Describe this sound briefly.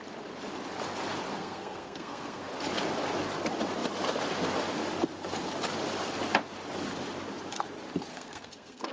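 Steady rush of wake water and wind around a boat under way, with a low outboard-engine drone underneath.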